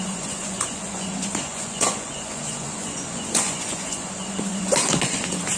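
Badminton rackets striking a shuttlecock in a doubles rally: sharp pops about once a second, with a quick run of louder hits near the end, over a steady high-pitched insect drone.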